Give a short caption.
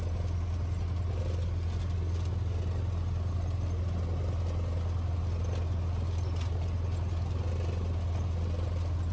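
Cessna 150's four-cylinder Continental O-200 engine and propeller running steadily with a constant low drone, with a few faint clicks.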